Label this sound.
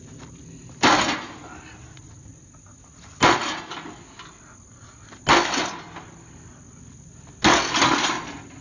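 sledgehammer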